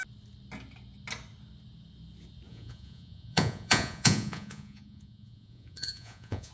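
A hammer strikes the steel front hub and knuckle assembly of a Porsche 944 three times in quick succession, about three and a half seconds in. A short, high metallic ring follows near the end.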